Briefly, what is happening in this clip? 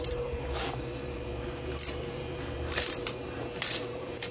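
Ratchet wrench on an extension working a cylinder-head nut loose: a few short scraping strokes of metal on metal.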